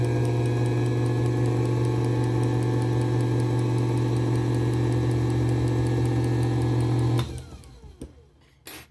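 Watchmaker's lathe motor running steadily with a fast, light regular ticking, switched off about three-quarters of the way through and winding down. A short sharp knock follows near the end.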